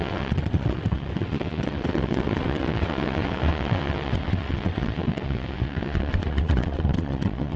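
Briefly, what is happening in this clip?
Fireworks display: a dense, continuous barrage of overlapping bangs and crackles from aerial shells and fountains, loud and without a pause.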